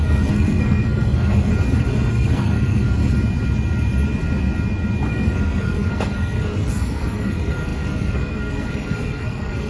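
Double-stack intermodal freight cars rolling past at speed: a steady low rumble of wheels on rail that eases off slightly toward the end, with thin steady high tones over it.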